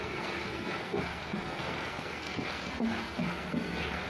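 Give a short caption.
A wooden spatula stirring and scraping a simmering chicken curry in a metal karahi, with irregular knocks against the pan, over a steady background hiss.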